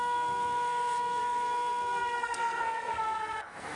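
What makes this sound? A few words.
siren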